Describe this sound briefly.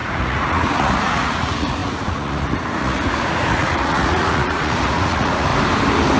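Road traffic with heavy trucks passing through an intersection.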